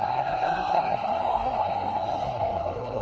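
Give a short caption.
Emergency vehicle sirens wailing, more than one at once.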